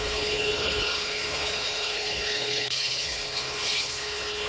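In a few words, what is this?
mitre saw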